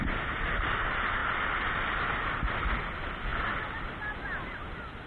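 Small waves washing and swirling through shallow water at the edge of a sandy beach, with a few low thumps near the start and about two and a half seconds in. Faint, short rising-and-falling calls come through about two-thirds of the way in.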